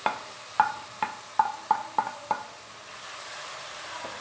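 Chopped tomatoes and onions sizzling in hot oil in a non-stick wok, a steady high hiss. A spatula knocks sharply about seven times in the first two and a half seconds as the tomatoes are scraped in, then stirs.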